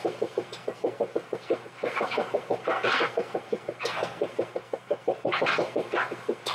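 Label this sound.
dog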